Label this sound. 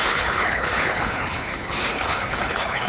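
table tennis ball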